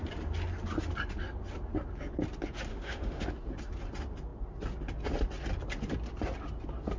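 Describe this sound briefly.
Dogs panting while they nose and mouth a ball, with many small clicks and scuffs on the wooden decking.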